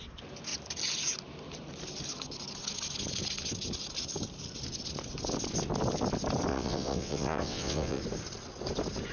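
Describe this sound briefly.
A cloth or wipe scrubbing along the exhaust header pipe of a Triumph Speed Twin, an uneven rubbing and scraping with short crackles.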